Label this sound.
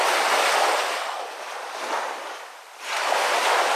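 ocean waves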